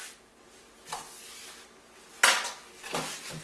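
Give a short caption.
Cardboard box and plastic packaging inserts being handled and shifted.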